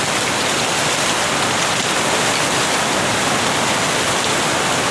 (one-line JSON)
{"title": "Digulleville, France - Wind in bamboos", "date": "2015-12-08 14:21:00", "description": "Wind in bamboos, Zoom H6", "latitude": "49.71", "longitude": "-1.86", "altitude": "21", "timezone": "Europe/Paris"}